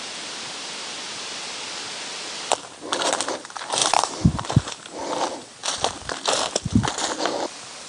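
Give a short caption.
Footsteps on a forest floor: twigs and dry leaf litter crunching and snapping underfoot in irregular steps.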